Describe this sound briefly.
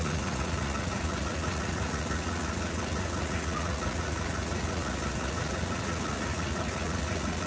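Steady low rumbling background noise.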